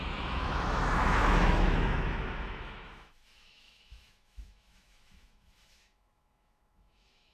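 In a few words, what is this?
whoosh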